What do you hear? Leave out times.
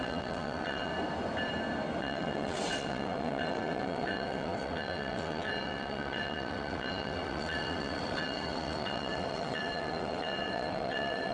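Union Pacific diesel-electric locomotives rolling slowly past at close range: engine rumble with steady metallic wheel squeal and rhythmic clicking of the wheels over the rail joints.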